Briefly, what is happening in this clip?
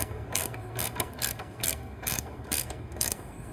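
Hand ratchet with a 12 mm socket clicking as a bolt is tightened, the pawl ticking in quick runs on each back-swing.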